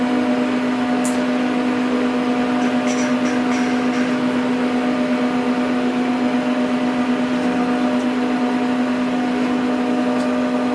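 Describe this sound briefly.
Dell PowerEdge R710 rack server's cooling fans running steadily: a constant whirring hum with a low steady tone and a few fainter higher tones.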